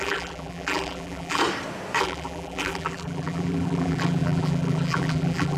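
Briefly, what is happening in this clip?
Kitchen knife slicing shallots, garlic and tomato on a wooden cutting board.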